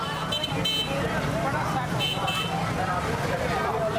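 Busy street-market din: background voices over running motorcycle and traffic engines, with a vehicle horn tooting briefly twice, first about half a second in and again just past two seconds.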